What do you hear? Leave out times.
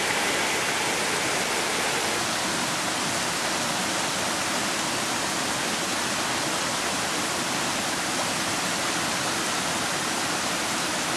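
Rocky stream cascading over boulders: a steady rush of water.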